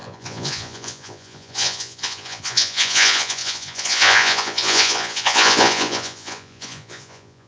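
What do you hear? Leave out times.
Plastic shrink wrap and foil card-pack wrappers being torn open and crinkled by hand, in irregular bursts of crackling.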